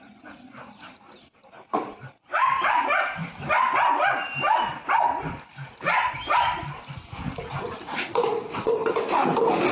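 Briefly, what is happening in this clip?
Several dogs barking excitedly, short barks coming fast and overlapping.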